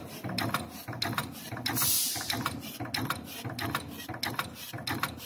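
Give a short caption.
Automatic roll-to-sheet cutting machine running, feeding and cutting sheet material: a rapid series of sharp clicks over a steady mechanical hum.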